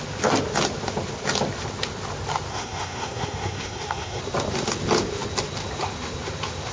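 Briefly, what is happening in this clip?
Holland Lop rabbit munching cabbage leaves up close: irregular soft crunching and clicking of chewing.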